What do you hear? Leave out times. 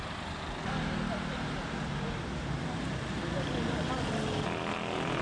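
Street traffic in a town.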